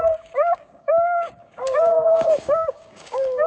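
Two beagles baying while running a rabbit's scent: a string of about six drawn-out bawls, two voices at times overlapping.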